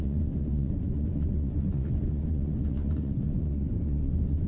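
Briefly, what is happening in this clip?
Steady low rumble inside a jet airliner's cabin during the climb after takeoff: engine and airflow noise, even and unbroken throughout.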